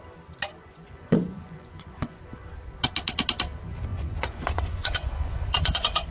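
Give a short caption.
Hammer striking the steel rake head in quick runs of sharp taps, with short pauses between the runs and a couple of duller knocks.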